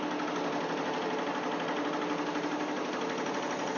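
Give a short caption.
Foundation drilling rig at work, running steadily with an even mechanical drone that carries a few constant hum tones.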